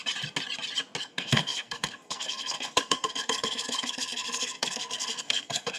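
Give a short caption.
A utensil stirring and scraping around a bowl of noodles.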